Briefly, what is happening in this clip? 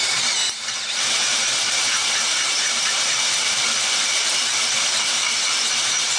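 Cordless drill drilling out holes in the turbo flange of a cast-iron exhaust manifold, running in long stretches with a few short pauses.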